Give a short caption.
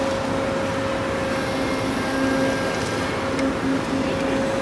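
Steady drone of the cargo ship's heavy machinery, a low rumble with a humming tone and its octave above it, while the deck cranes hold a railcar in slings.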